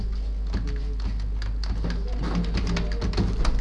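Computer keyboard typing, an irregular run of quick key clicks, over a steady low electrical hum.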